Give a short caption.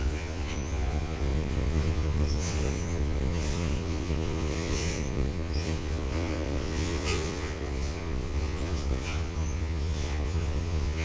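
Freight train of covered hopper cars rolling past close by: a steady rumble of steel wheels on rail with scattered clicks and clanks.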